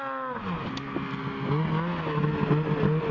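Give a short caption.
Ski-Doo snowmobile engine, its drone growing steadily louder as the sled comes nearer across the snow.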